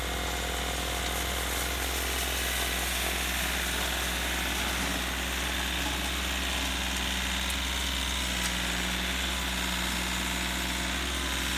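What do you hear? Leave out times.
Kioti 3520 compact tractor's diesel engine idling steadily, a constant low hum.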